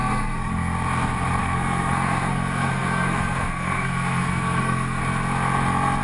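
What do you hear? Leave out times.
Ducati SportClassic Sport 1000's air-cooled 992 cc L-twin engine pulling uphill, heard close up from the rider's position. Its revs rise and fall repeatedly as the throttle is opened and closed.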